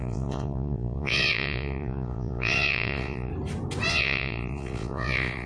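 A trapped kitten meowing from inside a narrow gap between two walls: four short cries, each rising and then falling in pitch, a little over a second apart.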